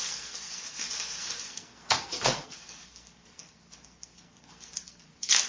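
Rummaging in a refrigerator's bottom freezer drawer, then the drawer shutting with two sharp knocks about two seconds in. Near the end a plastic bag of frozen corn crinkles loudly.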